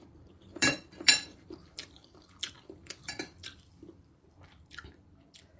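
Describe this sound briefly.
A metal spoon clinking and scraping against a ceramic bowl while food is scooped out: a string of separate clicks and knocks.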